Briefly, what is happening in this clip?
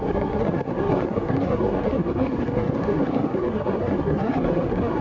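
Multiplex EasyStar RC plane's electric motor and pusher propeller whining under throttle, with heavy wind rush on the onboard microphone.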